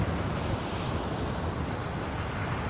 Sasino, at the beach - wind surge
high waves blasting on the shore, pleasant wind gusts accompanying